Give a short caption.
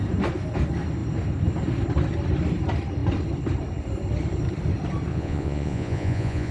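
Passenger train running along the track, heard from a carriage window: a steady rumble of wheels on rail with scattered clicks from the rail joints.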